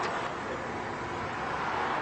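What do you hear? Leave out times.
Steady roar of road traffic from cars passing on a dual carriageway.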